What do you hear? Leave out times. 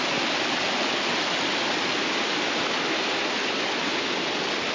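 The Gütersteiner waterfall rushing with a dense, steady roar of falling water, running full.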